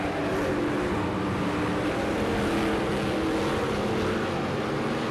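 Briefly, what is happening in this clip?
Several Hobby stock race cars running laps on a dirt oval. Their engines overlap, each rising and falling in pitch as they accelerate and lift through the turns, with no break.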